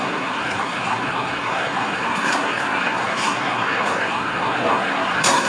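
Fire engines running in the street: a steady mechanical hum and hiss, with a sharp clank near the end.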